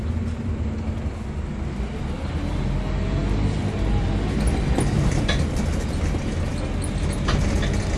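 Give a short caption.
Scania K270UB bus's rear-mounted diesel engine idling steadily, heard from inside the saloon.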